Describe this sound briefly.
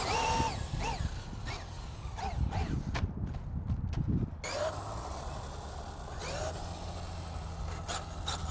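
Traxxas UDR radio-controlled truck's brushless electric motor whining up and down in pitch as it is throttled on and off.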